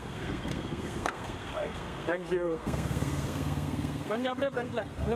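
Voices talking over steady street traffic noise, with one sharp click about a second in. A little past halfway the sound changes suddenly to a steady low motor hum for over a second before the talking resumes.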